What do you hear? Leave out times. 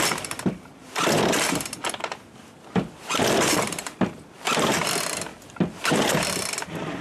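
Pull-starting a Poulan Pro PP4218A 42cc two-stroke chainsaw.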